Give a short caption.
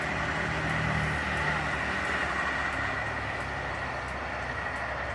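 Steady, muffled rushing noise inside a closed car, with the passing Jakarta–Bandung high-speed electric train barely heard through the sealed cabin.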